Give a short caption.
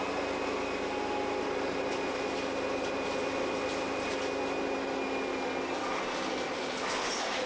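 Interior of a Heuliez GX317 LPG-fuelled city bus under way.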